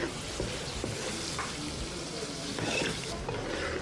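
Egusi soup frying in palm oil in a pot, sizzling steadily while it is stirred, with a few light clicks of the spoon.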